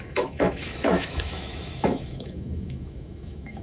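A few light knocks from handling a silicone spatula and a plastic measuring jug, then quiet room tone as stirring of the oils begins.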